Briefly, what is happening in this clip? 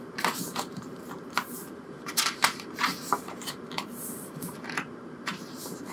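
Hands handling a card-covered CD album and turning its paper pages: faint rustling and sliding, with scattered light clicks and taps.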